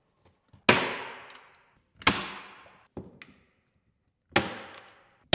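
A staple gun fires four times, fixing an external corner bead to plasterboard. Each shot is a sharp crack with a short ringing tail, coming one to two seconds apart, with a few small clicks between.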